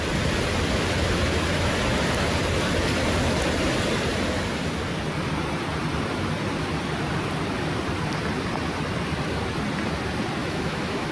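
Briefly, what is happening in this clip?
Steady rushing of the Snoqualmie River running over a rocky bed in the rain.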